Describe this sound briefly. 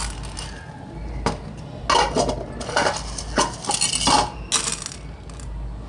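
A wooden spatula stirring and scraping dry urad dal and peanuts across a nonstick pan as they dry-roast without oil. The hard grains rattle and skitter in a series of short, separate strokes.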